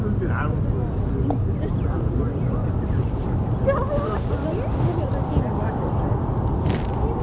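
Outdoor ballfield ambience: scattered distant voices of players and spectators calling out over a steady low rumble, with two brief hiss-like bursts near the end.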